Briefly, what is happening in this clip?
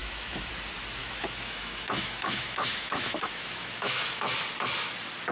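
Hatchet knocking on the wooden boards of a shelter roof.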